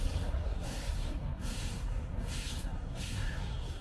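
Busy outdoor street ambience: a steady low rumble, with a hiss that swells and fades about every two-thirds of a second.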